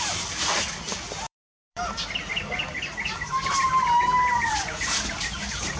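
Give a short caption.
Animal calls: a quick run of short high chirps.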